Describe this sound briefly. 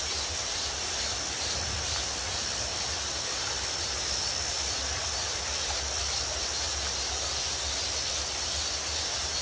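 Shallow mountain stream running over rocks: a steady rushing with a low rumble underneath.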